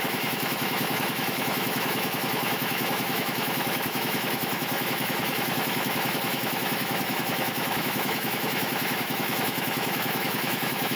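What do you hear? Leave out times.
Quincy 325 reciprocating air compressor pump, belt-driven by a 5 HP single-phase electric motor and slowed to about 620 rpm, running steadily with a fast even chugging. It is pumping up the tank at around 100 psi.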